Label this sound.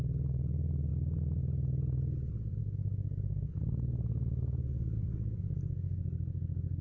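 motorcycle engine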